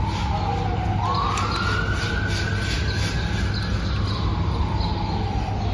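Emergency-vehicle siren wailing in slow sweeps: its pitch falls, jumps back up about half a second in, climbs briefly, then falls slowly over several seconds. Steady low street rumble lies underneath.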